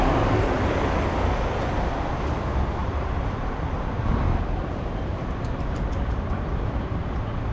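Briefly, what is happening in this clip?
City street traffic noise: motor vehicles passing with a steady low rumble.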